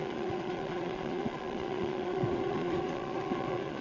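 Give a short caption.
Erkunt Nimet 70e tractor's diesel engine running steadily under load while pulling a seedbed cultivator.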